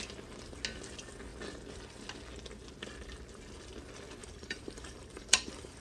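Wooden spoon stirring a thick sauce in a hot stainless steel Instant Pot insert, with a low sizzle under it. The spoon knocks against the pot's side now and then, loudest with one sharp knock about five seconds in.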